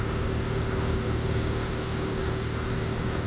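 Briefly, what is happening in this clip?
A Cessna 172's piston engine and propeller drone steadily in flight, heard inside the cabin.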